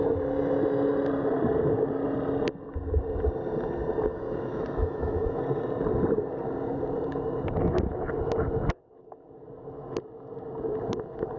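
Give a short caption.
Sea water heard through a camera held underwater: a muffled, rumbling water noise with a steady low hum and scattered sharp clicks.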